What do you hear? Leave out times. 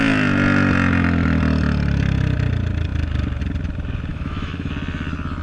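Dirt bike engine running close to the microphone, revving up and down again and again as the bike rides around. Several short surges of wind-like noise break over it.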